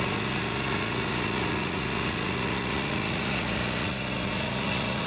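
Troy-Bilt push mower's Briggs & Stratton 675 series 190cc single-cylinder engine running steadily at a constant speed.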